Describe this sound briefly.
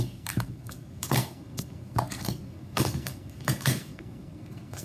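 Green plastic Speed Stacks sport-stacking cups being rapidly stacked up and down on a stacking mat: fast runs of plastic clacks and taps, in several bursts separated by short pauses.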